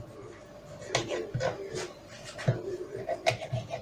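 Knife scraping and clicking against a cutting board as raw trout is filleted: several short, sharp strokes starting about a second in, over a faint steady hum.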